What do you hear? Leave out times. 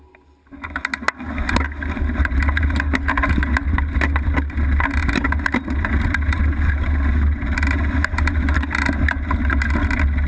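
Wind buffeting a bike-mounted camera's microphone as a low, steady rumble, mixed with the rattle and crunch of a mountain bike rolling fast over a leaf-covered dirt trail.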